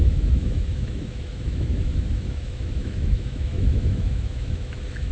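Low, uneven rumble of outdoor background noise, with no bird calls or other distinct events.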